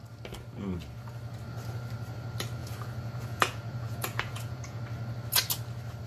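Close-miked eating sounds of someone working through chicken wings: a few sharp wet mouth clicks and lip smacks, with a brief low murmur about a second in. A steady low hum runs underneath.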